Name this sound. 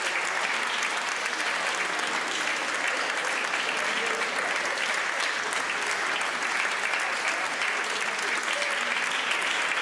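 applause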